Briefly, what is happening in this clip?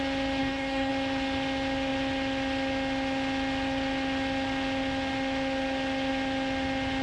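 TBS Caipirinha 2 flying wing's electric pusher motor and propeller holding a steady drone at cruise throttle, heard from the on-board camera with a hiss of wind over it.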